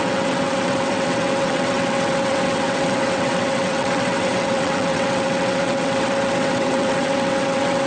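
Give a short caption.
Abaca twin-spindle decorticating machine running steadily, driven by a small engine, as abaca stalks are fed through its spinning spindles to strip out the fibre. It gives a constant mechanical hum with two steady high-pitched tones that hold at one pitch throughout.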